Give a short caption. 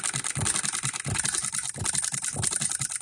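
Electric hit-and-miss solenoid model engine starting up by itself on power and running, a fast, even train of sharp mechanical clicks from its solenoid and moving parts.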